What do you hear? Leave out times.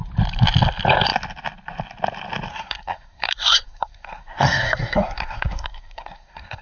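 A scuba diver breathing underwater.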